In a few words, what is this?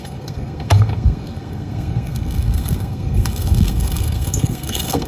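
broken glass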